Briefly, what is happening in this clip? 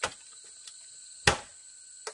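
Insects trilling steadily in the forest at a high pitch.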